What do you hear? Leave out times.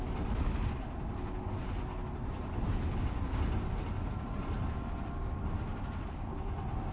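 Mercedes-Benz O530 Citaro city bus with a ZF Ecomat automatic gearbox, driving along. The engine drones steadily and its pitch rises and falls as the bus changes speed and gear.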